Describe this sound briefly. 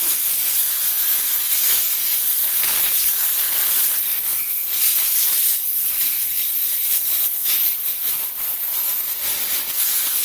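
Oxy-LPG cutting torch hissing steadily as it cuts through a steel car leaf spring, with occasional short pops.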